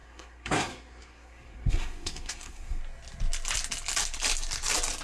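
Foil wrapper of a trading-card pack crinkling and tearing as it is opened by hand, with a sharp tap under a second in.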